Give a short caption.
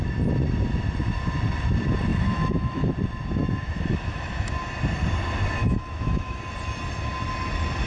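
Freight train of covered hopper cars rolling past, a steady low rumble of wheels on rail.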